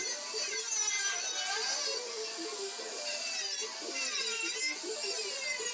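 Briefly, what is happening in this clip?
Abrasive cutting wheel cutting steel tubing.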